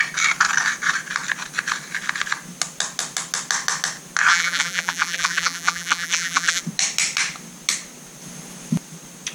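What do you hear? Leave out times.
A metal-tipped pick scraping and prying pressed eyeshadow out of a plastic compact, crumbling the powder.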